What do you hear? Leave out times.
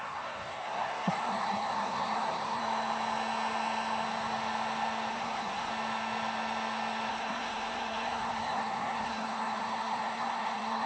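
Drillmaster heat gun blowing hot air onto a sheet of plexiglass to soften it for bending: a steady fan rush over a low motor hum.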